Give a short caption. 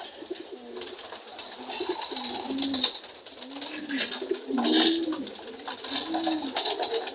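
Domestic racing pigeons cooing over and over in a loft, with a few sharp knocks in between.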